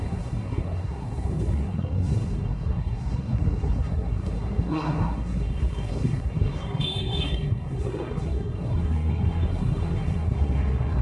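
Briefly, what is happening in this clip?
Steady low rumble of street traffic and engines, with a few short horn toots and brief snatches of voices.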